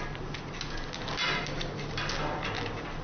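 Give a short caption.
Plastic clicks, knocks and rubbing from handling a chest expander: resistance-tube ends being pushed into the slots of its plastic handle. The knocks come irregularly, several sharp ones standing out.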